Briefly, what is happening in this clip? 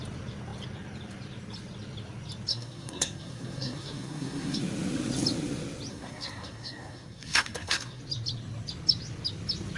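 Metal clinks, knocks and tool sounds as the exhaust pipe is unfastened and pulled off a small stationary generator engine.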